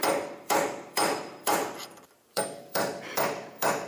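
Hammer striking a punch against the edge of a new axle nut, about nine sharp, ringing metal-on-metal strikes at roughly two a second, with a short pause a little past halfway. The nut's collar is being peened over to lock it on the axle.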